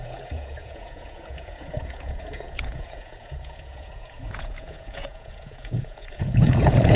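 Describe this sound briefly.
Scuba regulator breathing heard underwater.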